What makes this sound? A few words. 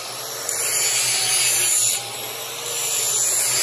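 angle grinder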